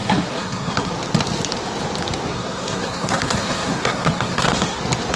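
Honeybees buzzing steadily around the hive, with scattered small clicks and a brief rustle about four and a half seconds in.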